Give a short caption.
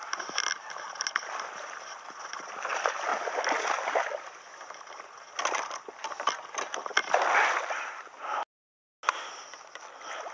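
Water splashing and sloshing in irregular bursts as a hooked largemouth bass is fought to the surface.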